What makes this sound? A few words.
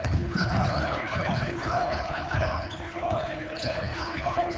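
basketball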